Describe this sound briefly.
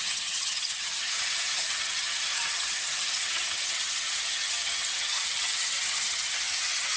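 Rolled, stuffed beef slices sizzling in hot oil in a casserole pot, laid seam side down to seal the seam. The frying grows louder as more rolls go into the pan.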